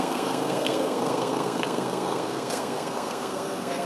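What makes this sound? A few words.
background noise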